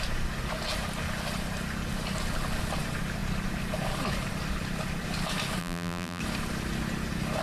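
Steady low rumble of wind on the microphone, with about five short rustles and snaps scattered through it as a long bamboo pole moves among the tree's branches and leaves.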